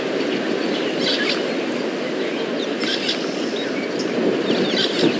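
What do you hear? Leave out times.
Outdoor bush ambience: a steady low rushing noise.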